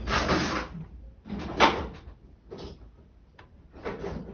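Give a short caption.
Someone rummaging for pliers in a workshop.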